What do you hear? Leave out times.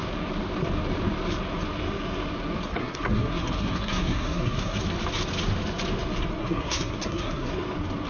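Urban street ambience.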